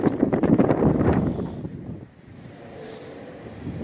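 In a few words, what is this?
wind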